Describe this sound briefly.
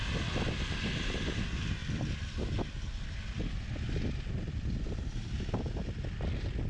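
Four-wheel-drive SUV driving through soft sand on the dunes.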